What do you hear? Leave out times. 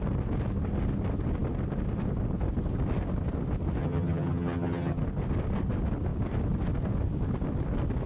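Rigid inflatable boat running at speed: a steady engine drone under heavy wind buffeting on the microphone and rushing water.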